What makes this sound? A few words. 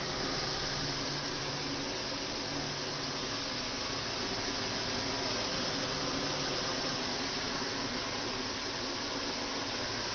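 noise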